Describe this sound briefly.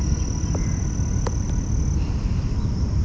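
An insect trilling.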